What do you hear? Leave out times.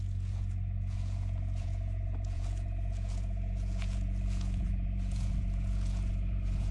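The motorhome's onboard generator running with a steady hum, charging the house batteries.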